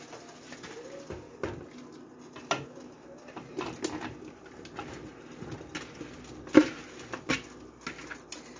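Chopped plums being tipped into a stock pot of boiling barbecue sauce: irregular soft plops, splashes and knocks, the sharpest near the end, over the low bubbling of the sauce at a boil.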